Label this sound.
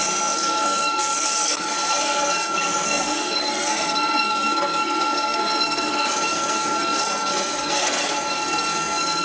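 wood lathe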